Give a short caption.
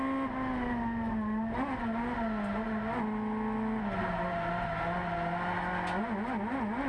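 Toyota AE86 drift car's engine, heard from inside the cabin, revving hard through a drift lap. The pitch holds high, drops away and climbs again with the throttle.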